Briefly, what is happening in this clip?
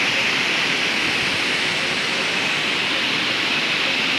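Steady rush of a multi-tier waterfall in strong flow: an even roar of falling water.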